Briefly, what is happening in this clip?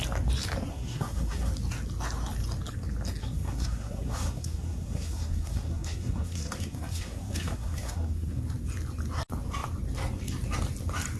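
A Maltese dog chewing and crunching pieces of boiled cabbage and cucumber from a bowl, with many quick crunches and mouth clicks.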